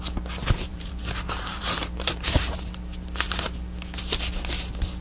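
Thin Bible pages being leafed through, rustling and crinkling in short irregular swishes, over a faint steady electrical hum.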